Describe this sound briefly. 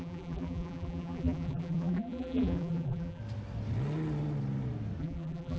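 Mercedes-AMG C-Class coupé's engine idling with short throttle blips.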